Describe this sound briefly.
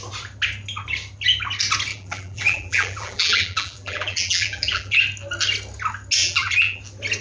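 Budgerigars chirping and chattering.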